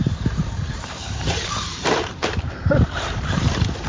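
Small 1/16-scale electric RC short-course truck with a brushed motor driving over grass, its motor and tyres running amid a steady low rumble. A few sharp knocks come between one and two and a half seconds in, and a louder low thump about three seconds in.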